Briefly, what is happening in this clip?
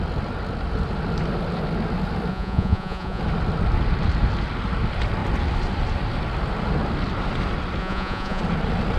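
Wind rushing over the microphone while riding a bicycle, a steady low rumble.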